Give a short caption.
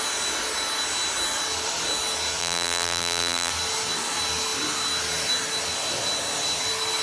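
G-Tech cordless handheld vacuum cleaner running steadily while vacuuming stair carpet, with a steady high-pitched whine over its airflow noise.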